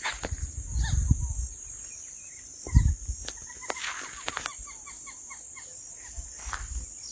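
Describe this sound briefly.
Rural outdoor ambience: insects buzzing steadily at a high pitch, with many short bird chirps over it. Several low rumbles come and go.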